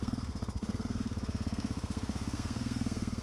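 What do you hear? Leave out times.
Sport ATV engine running continuously while riding trails, heard close up from on board the quad, its note rising and falling with the throttle.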